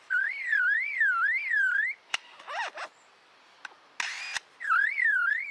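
Superb lyrebird mimicking a car alarm: a wailing tone that sweeps up and down about three times a second. About one and a half seconds in it breaks off for a click, a short chirp and a burst of hiss, then the wail starts again near the end.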